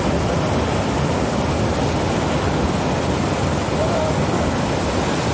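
A small waterfall pouring over a stone wall into a spring pool: a steady rush of falling and splashing water.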